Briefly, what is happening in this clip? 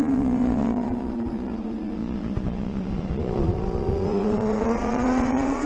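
Racing motorcycle engine at high revs heard onboard at speed, its note sweeping down under braking and back up under hard acceleration several times, with sudden steps in pitch at gear changes.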